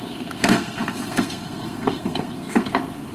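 Plastic clicks and knocks of a car tail light assembly being handled and pressed into its opening in the body: several short, sharp taps, the loudest about half a second in.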